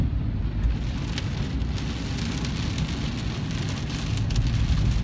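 Heavy rain pattering on a car's roof and windscreen, heard from inside the cabin, with scattered sharp drop ticks over a steady low rumble of the moving car on the wet road.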